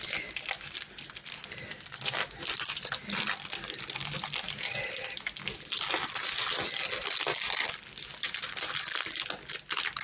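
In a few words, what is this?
plastic bag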